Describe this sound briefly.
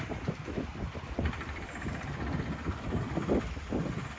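Busy city road traffic: a steady, loud wash of passing vehicles and engine noise.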